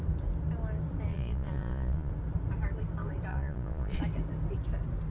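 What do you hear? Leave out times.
Steady low road and engine rumble inside a moving car's cabin, with faint voices and laughter over it.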